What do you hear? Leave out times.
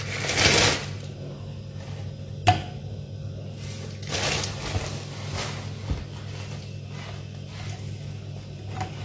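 Cardboard box and plastic packaging being handled and unpacked: rustling and crinkling in bursts.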